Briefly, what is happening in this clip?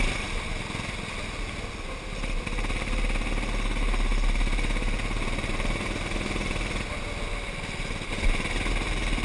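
Racing kart engine running at speed on a wet track, easing off a few times for corners and building again, with water hiss underneath. A few sharp knocks stand out.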